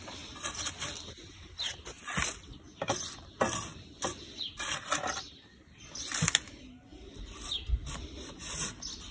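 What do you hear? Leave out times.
Pointed steel trowel digging and scraping loose garden soil in many short, irregular strokes, scooping out the excess earth.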